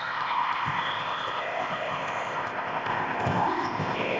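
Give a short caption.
Indoor volleyball in a large sports hall: a steady din of many players' and spectators' voices calling and shouting, echoing off the hall, with sharp slaps of the ball being hit and bouncing on the court.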